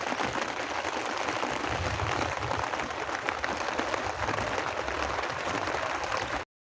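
Heavy rain falling steadily, a dense patter of countless drops. The sound cuts out for a moment near the end and comes back with more low rumble.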